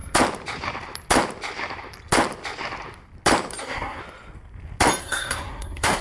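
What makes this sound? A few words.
pistol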